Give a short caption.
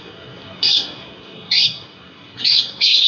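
A group of Fischer's lovebirds calling.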